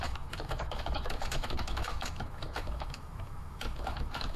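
Typing on a computer keyboard: a run of uneven keystrokes with short pauses between them.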